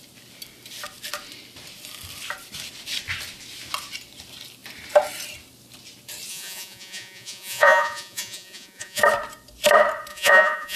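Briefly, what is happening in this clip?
A 250 mm gyuto cutting a red bell pepper on a wooden cutting board.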